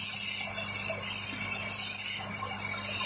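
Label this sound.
wood lathe sanding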